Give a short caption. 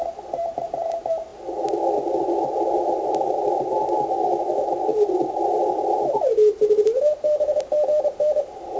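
Icom IC-7600 receiver audio in CW mode through its 500 Hz filter: many Morse code signals beeping over hiss that is held to a narrow band of pitch. Every so often the tones slide in pitch as the dial is tuned down across the 80-metre band.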